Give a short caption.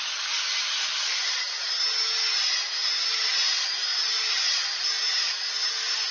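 Angle grinder running with an abrasive disc pressed against the steel blade of a meat cleaver, grinding the blade's flat. A steady motor whine over the hiss of abrasive on steel, the pitch wavering slightly as the pressure changes.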